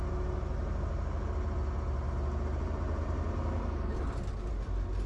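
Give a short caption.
Semi truck's diesel engine running steadily while driving, with tyre and road noise.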